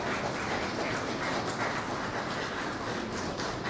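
Audience applauding, a steady clapping of many hands.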